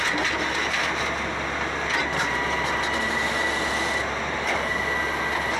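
Grapple truck running, with a steady high whine over the engine noise and several sharp metallic clanks and rattles from the grapple and boom. The loudest clanks come about two seconds in and near five seconds.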